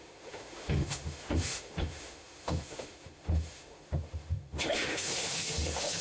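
A few scattered knocks and rustles, then a shower is turned on about two-thirds of the way through and its water sprays steadily.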